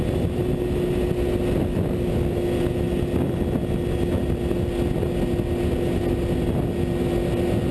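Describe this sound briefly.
Snowmobile engine running at high revs while the sled skims across open water, under a heavy rushing noise.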